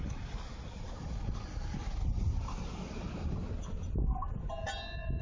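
Nissan Skyline HCR32's straight-six exhaust rumbling at idle, heard close at the muffler tailpipe. From about two-thirds of the way in, a metal silencer insert scrapes and rings against the pipe as it is fitted into the muffler tip.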